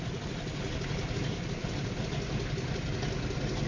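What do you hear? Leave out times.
Boeing B-17 bomber's Wright R-1820 nine-cylinder radial engines running at a steady idle just after startup.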